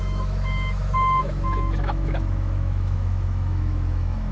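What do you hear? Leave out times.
Caterpillar skid steer loader's diesel engine running steadily.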